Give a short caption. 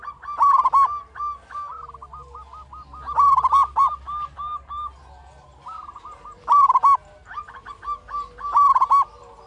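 Zebra dove (perkutut) singing.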